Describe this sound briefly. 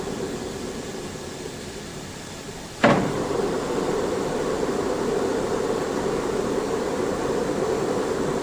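Metal lathe running steadily while a threading tool cuts a screw thread on a steel bolt.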